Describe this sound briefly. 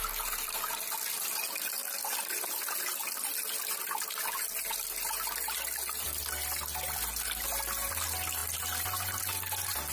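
Water from a tabletop rain fountain falling in many thin streams, a steady splashing with no breaks.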